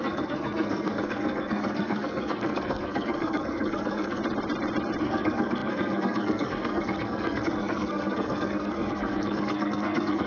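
Bernina sewing machine running steadily at stitching speed during free-motion quilting, the needle going up and down continuously as the quilt is moved under it.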